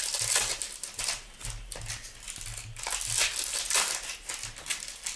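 Upper Deck hockey trading cards being flipped through by hand, a run of faint papery swishes as the cards slide against each other and off the stack.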